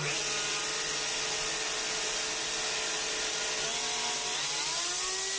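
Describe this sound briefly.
The electric motor of an 11 kg GSH 11E-type demolition breaker running on a bench test after a new armature and carbon brushes, with a steady whine.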